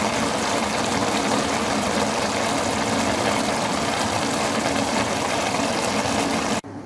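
Chicken pulao rice boiling in its pot, the water bubbling steadily as it cooks down into the grains. It cuts off abruptly about six and a half seconds in.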